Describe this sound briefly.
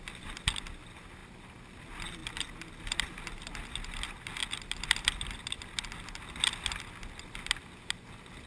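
Wind-blown grass brushing against the microphone: faint, irregular rustling and crackling.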